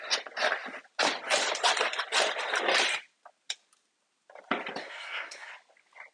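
Cardboard packaging being handled as the card insert is lifted out of a camera box, rustling and scraping. It comes in two bouts: a longer, louder one, then after about a second's pause a shorter one.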